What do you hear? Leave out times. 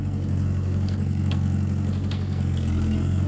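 Compact excavator's diesel engine running steadily under hydraulic load, its pitch shifting a little as the boom and bucket work. The bucket scrapes and knocks against burnt debris.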